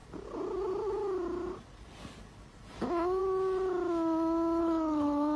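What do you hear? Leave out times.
A cat yowling.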